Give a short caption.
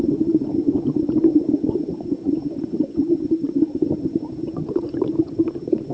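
Bubbling heard underwater, most likely a scuba diver's exhaled air streaming from the regulator.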